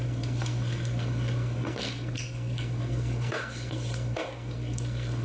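Candy wrapper being handled, with a few short crinkles and clicks about one and a half, three and a half and four seconds in, over a steady low hum.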